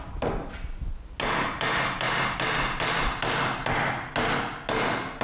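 Wooden mallet knocking a wooden rail onto a stool leg to seat the joint. A few lighter knocks come first, then from about a second and a half in a quick run of about a dozen sharp wooden knocks, two to three a second.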